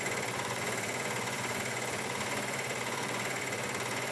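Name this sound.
excavator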